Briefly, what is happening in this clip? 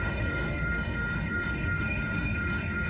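Railroad grade-crossing warning bells ringing in several overlapping pitches, with a fast repeating strike, over the fading rumble of a departing freight train.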